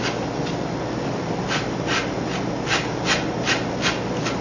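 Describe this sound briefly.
Kamui Gator Grip tip tool rasping against the leather tip of a pool cue, roughening (agitating) the worn tip's surface.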